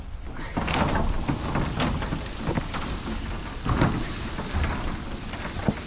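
Light knocks and rattles of corrugated metal roof panels and wooden pen frames being handled and lifted, over a rustling noise, with a sharper click about six seconds in.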